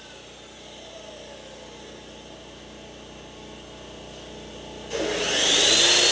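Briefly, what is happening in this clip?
Evolution cold-cut chop saw winding down after a cut through steel round bar, its whine falling.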